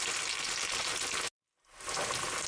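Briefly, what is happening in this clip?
Food deep-frying in hot cooking oil.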